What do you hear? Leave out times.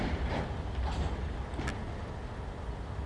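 Model railway diesel locomotive running slowly, a steady low rumble broken by a dozen or so sharp clicks at irregular intervals as its wheels cross rail joints and points.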